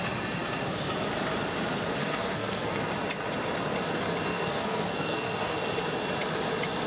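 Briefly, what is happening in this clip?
Commercial bubble-type fish and vegetable washing machine running: water churning and spraying in the stainless tank as a steady rushing hiss.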